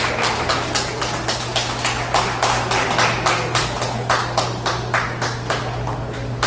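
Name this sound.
applause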